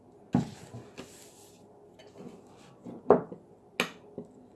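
A metal spoon stirring slime in a ceramic bowl, knocking against the bowl three times, loudest about three seconds in, with a short rustle about half a second in.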